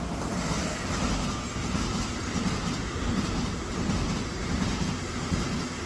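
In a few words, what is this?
freight train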